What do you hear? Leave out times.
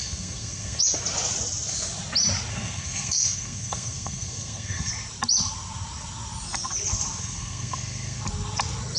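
A bird giving about ten short, high chirps, loosely spaced, over a steady high hiss of outdoor background.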